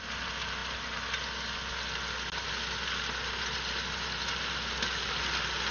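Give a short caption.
Tractor engine running steadily under load as it drives an Ozduman inter-row rotavator, its rotor units churning through the soil between the crop rows.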